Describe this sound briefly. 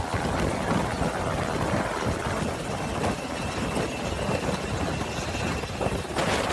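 Black Hawk medevac helicopter hovering low overhead, its rotor and turbines running loud and steady with a rhythmic blade beat, mixed with rushing river water and downwash noise.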